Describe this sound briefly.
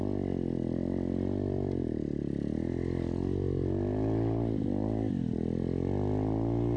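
SSR 125 pit bike's single-cylinder four-stroke engine running under load while being ridden, the throttle opening and closing so the revs rise and fall.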